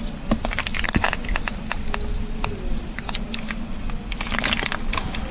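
A steady high-pitched insect buzz, with scattered sharp clicks and taps, clustered about a second in and again around four and a half seconds in.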